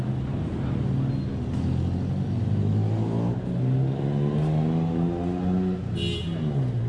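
A motor vehicle's engine running and accelerating, its pitch climbing steadily for a few seconds, then dropping away about five and a half seconds in.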